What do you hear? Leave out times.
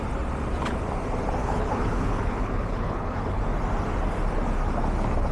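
City street traffic: a steady hum of passing cars and buses.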